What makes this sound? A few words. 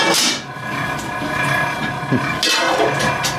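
knocking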